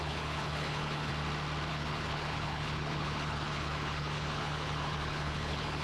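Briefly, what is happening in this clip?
Ford 8730 tractor's six-cylinder turbo diesel engine running steadily under load while pulling a reversible plough through stubble.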